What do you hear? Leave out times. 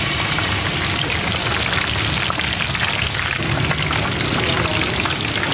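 A steady low hum and hiss of room noise.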